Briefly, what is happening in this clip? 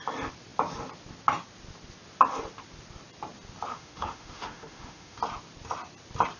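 Kitchen knife cutting and dicing a red bell pepper on a wooden chopping board: about a dozen short knocks of the blade on the board at uneven intervals, the first the loudest.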